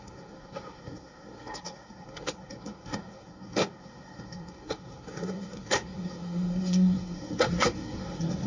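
Winch contactor clicking sharply several times, with the electric winch motor humming low for a few seconds from about the middle on, as the wireless remote is tested.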